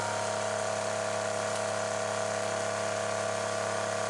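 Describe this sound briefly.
Electric drive motor spinning a chrome automotive alternator on a bench test rig. It runs steadily, with a low hum under a whine of several steady tones.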